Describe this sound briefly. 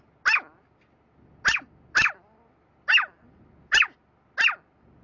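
A Pomeranian yapping, about nine sharp, high-pitched barks at uneven intervals, several coming in quick pairs.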